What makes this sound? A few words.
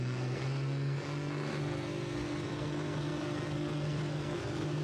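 tractor engine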